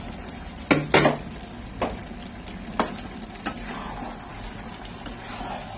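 Chicken and potato curry sizzling in oil in a metal kadai as it is fried down and stirred with a metal spatula. The spatula clacks against the pan about seven times, loudest twice in quick succession about a second in.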